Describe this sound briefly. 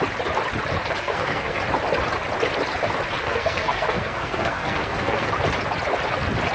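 Water splashing and rushing along the bow of a small wooden sailing boat under way, a steady broken slosh with many small splashes.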